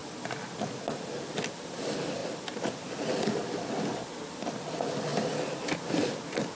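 Model diesel locomotives moving slowly on model railway track: a faint motor-and-wheel murmur with scattered small clicks, the sharpest about half a second in and a few more near the end.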